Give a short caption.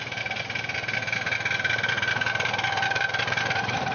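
Miniature live-steam riding locomotive running past on a small-gauge track, hauling a passenger car.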